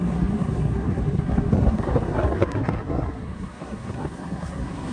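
Wind rushing over a phone microphone on a moving two-wheeler, over the low rumble of engine and tyres on the road. Crackling from cloth rubbing against the microphone is loudest in the first half, and the sound eases a little after about three seconds.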